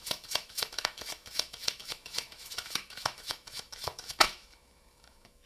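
A tarot deck being shuffled by hand: a quick run of card flicks, about four or five a second, ending in one sharper snap about four and a half seconds in.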